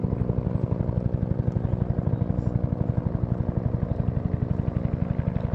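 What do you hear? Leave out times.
Bell UH-1 "Huey" helicopter in flight, its two-bladed main rotor beating out a steady, rapid blade slap over the turbine's hum.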